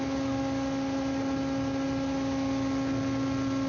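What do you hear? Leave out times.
Ship's machinery droning on deck: a loud, steady hum held on one pitch with overtones, unchanging throughout, with a few faint knocks over it.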